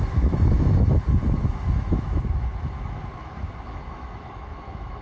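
Rumble and clatter of a Class 66-hauled heavy freight train's loaded wagons running along the track at high speed. It is loud at first, with irregular knocks, and fades steadily as the train draws away.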